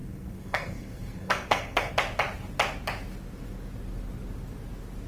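Chalk knocking and tapping on a chalkboard as characters are written. There is one sharp tap about half a second in, then a quick run of about seven taps over the next second and a half, and one more tap near the end.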